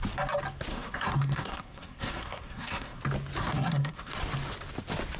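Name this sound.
footsteps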